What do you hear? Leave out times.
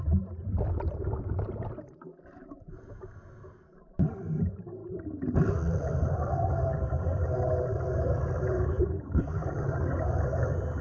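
Underwater recording of a pneumatic straight die grinder run off a scuba regulator's hose.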